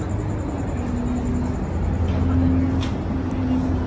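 Busy city street traffic: a steady low engine rumble from passing vehicles, with indistinct voices of passers-by. A brief click comes about three seconds in.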